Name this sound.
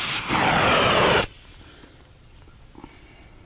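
cutting torch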